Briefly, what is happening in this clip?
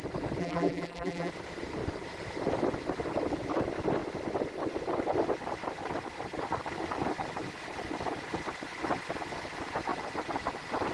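A boat's engine running under way.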